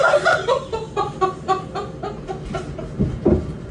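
A woman laughing hard in a run of rapid, clucking pulses that trail off over about three seconds, with a dull thump near the end.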